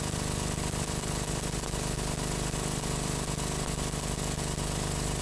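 Steady hiss and low hum of an analogue TV recording with no programme sound, broken by two clicks about two seconds apart.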